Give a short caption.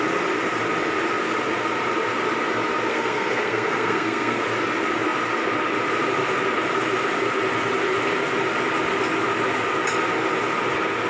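Steady drone of running machinery.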